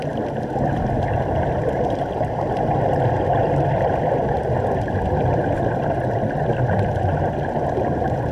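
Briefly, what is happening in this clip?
Steady, muffled underwater rushing and bubbling, recorded inside a waterproof GoPro housing beneath the sea, with air bubbling out of air-fed diving helmets supplied through hoses from the surface.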